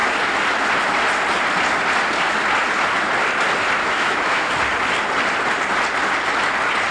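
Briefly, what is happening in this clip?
Audience applauding in a long, steady round, welcoming a speaker to the podium.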